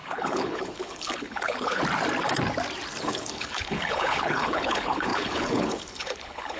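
Water splashing and lapping, uneven, with scattered small clicks and one sharper splash or knock about two and a half seconds in.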